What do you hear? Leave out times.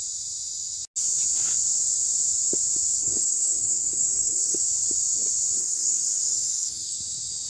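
Steady high-pitched drone of insects in the forest.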